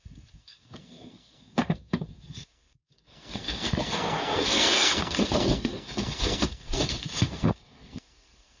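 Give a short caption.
Things being handled and knocked about: irregular knocks, thuds and clatters with stretches of rustling.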